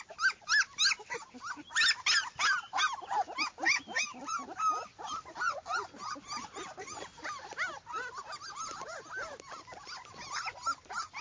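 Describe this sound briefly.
A litter of three-week-old American Molossus puppies whining and yelping, many short high-pitched calls overlapping.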